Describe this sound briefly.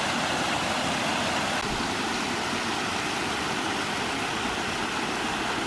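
Steady rush of creek water running at a beaver dam of sticks and mud, an even hiss with no change in level.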